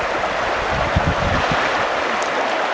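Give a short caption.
Steady rushing of river water running over a gravel bar.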